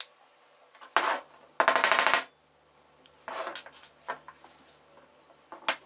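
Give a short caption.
Thin laser-cut wooden parts clicking, tapping and knocking as they are handled, fitted together and set down on a wooden bench, in several clusters of quick sharp knocks.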